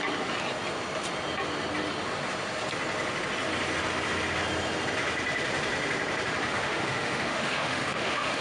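Steady hiss of a large aluminium pot of biryani masala cooking over high heat, stirred with a long metal ladle that knocks faintly against the pot now and then.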